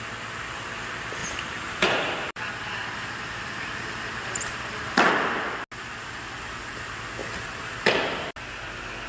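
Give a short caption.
Fastpitch softball pitches smacking into a catcher's mitt.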